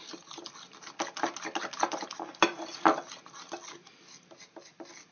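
A fork beating an egg, milk and flour batter in a small ceramic bowl: quick, uneven clicks of the fork against the bowl with a wet stirring sound.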